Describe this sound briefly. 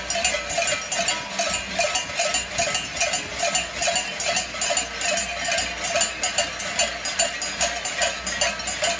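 A stadium crowd ringing many cowbells at once, a dense and continuous clanging that does not let up.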